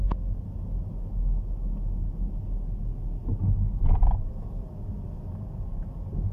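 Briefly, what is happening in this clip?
Low, steady rumble of a car driving, heard inside the cabin.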